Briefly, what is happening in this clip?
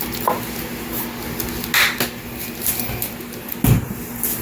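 Scattered light clicks and taps of a spoon while minced garlic is spooned into a plastic oven bag of seafood-boil ingredients.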